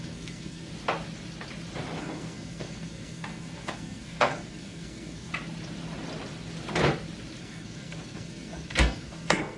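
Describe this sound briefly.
A pan sizzling on the stove under a low steady hum, with scattered knocks and thuds as the refrigerator door is opened, items are handled and the door is shut.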